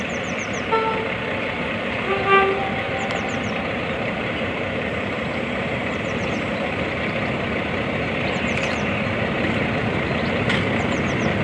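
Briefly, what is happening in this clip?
Diesel locomotive approaching with a train.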